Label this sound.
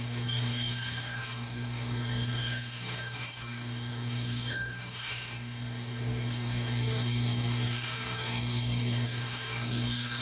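table saw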